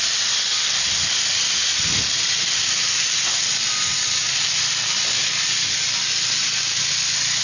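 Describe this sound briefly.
A ribeye steak laid on hot gas-grill grates sizzling.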